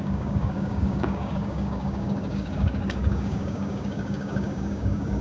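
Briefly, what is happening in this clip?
Steady low mechanical hum with low rumbling under it and a few faint clicks.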